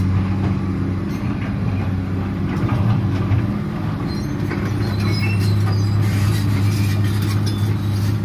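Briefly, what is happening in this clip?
Komatsu PC210LC hydraulic excavator's diesel engine running steadily under load, with rock knocking and scraping as the bucket works loose rubble.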